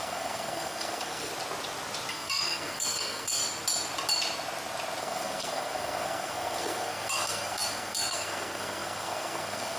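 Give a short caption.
Spoons and chopsticks clinking against bowls and a metal serving pan while people eat, in scattered clusters of quick, ringing clinks over a steady background hiss.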